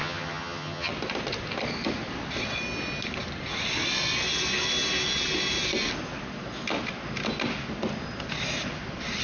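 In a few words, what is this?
electric screwdriver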